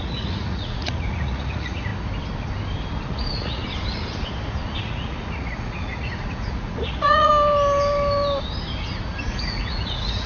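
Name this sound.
cat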